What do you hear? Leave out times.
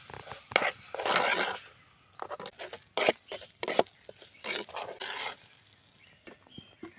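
Steel ladle stirring meat and masala in a clay pot.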